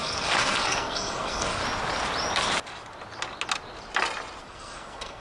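Tent fabric rustling as it is shaken out and unfolded, with a bird calling over and over, about three calls a second. Near the middle the sound drops away, followed by a few sharp metal clicks of a deck peg being set on the wooden deck boards.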